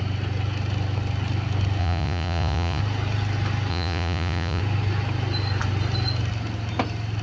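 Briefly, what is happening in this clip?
Small motorcycle engine running steadily at low speed while riding along a village lane, an even low hum throughout.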